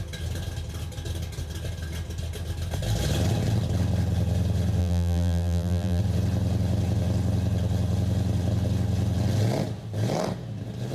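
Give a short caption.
A classic American car's engine idling with a deep, steady exhaust note. The idle steps up and down a few times.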